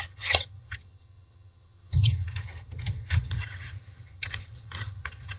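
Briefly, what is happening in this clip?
Springfield Echelon 9 mm pistol being field-stripped by hand: a quick series of sharp metallic clicks and clacks as the slide is worked and taken off the frame.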